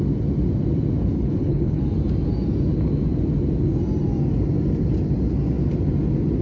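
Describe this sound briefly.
Steady, loud cabin drone of a jet airliner in flight after takeoff: engine noise and rushing airflow heard from inside the cabin, deep and unchanging.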